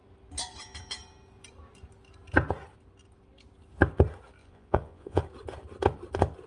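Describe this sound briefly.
Kitchen work.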